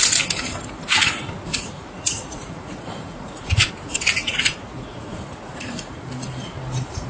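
Small sharp clicks and rattles of the Weller DSX80 desoldering gun's glass solder-collection chamber, red end cap and metal barrel being handled, taken off and fitted back. A quick run of clicks comes at the start, a few single clicks follow, a cluster comes around four seconds in, and more clicks come near the end.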